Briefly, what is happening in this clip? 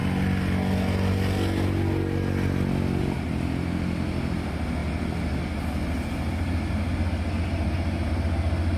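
Heavy diesel truck engine pulling slowly up a steep hairpin climb, a steady low drone.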